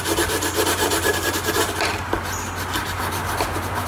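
Colored pencil scratching over watercolor-painted paper in a run of short back-and-forth strokes, faint, with one small sharp click about two seconds in.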